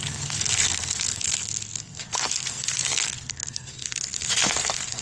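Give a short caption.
A dry, compacted lump of grey sand crumbled by hand over a red plastic sieve basket: gritty crunching and crackling as it breaks apart, with loose grains showering down onto the plastic.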